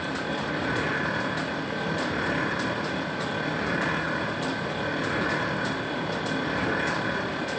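Coconut-oil mill machinery running steadily, a continuous mechanical hum with a light, fairly regular ticking running through it.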